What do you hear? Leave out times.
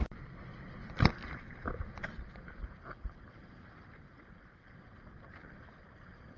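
Water rushing and splashing along the hull of a Hobie Tandem Island sailing kayak under sail in chop, with a few sharp slaps of waves against the hull.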